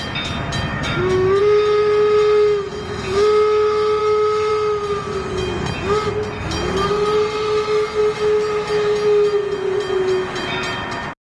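Steam whistle of Virginia & Truckee No. 22 Inyo, an 1875 Baldwin 4-4-0 locomotive, blown in three long blasts with a short toot between the second and third, each sliding up to pitch and sagging as it is released. A steady hiss runs underneath.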